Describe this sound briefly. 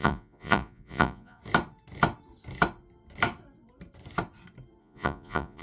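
Santoku knife slicing an onion on a wooden cutting board.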